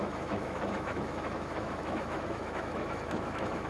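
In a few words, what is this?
vehicle engine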